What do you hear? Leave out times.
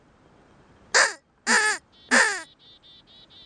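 Hand-blown game call sounded in five short, harsh calls, each sliding down in pitch.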